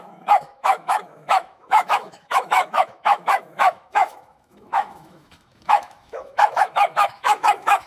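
A small dog barking in quick, sharp yaps, about three a second, stopping for a second or so past the middle, then barking faster again.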